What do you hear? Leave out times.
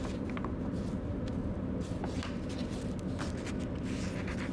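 A sheet of handwritten paper being handled and folded by hand: intermittent rustling and crinkling, with a few sharp crackles as folds are pressed down, over a steady low hum.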